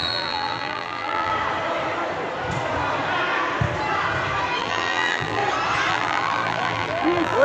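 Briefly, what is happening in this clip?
Volleyball rallies in a sports hall: the ball is struck and hits the floor with sharp smacks, while a crowd of young spectators shouts and cheers without a break.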